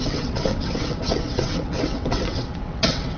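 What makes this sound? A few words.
whisk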